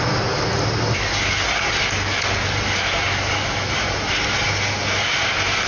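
Gray squirrel cracking and chewing sunflower seeds close up: scattered sharp clicks and crackly crunching, starting about half a second in and again near the end. Under it runs a steady low hum.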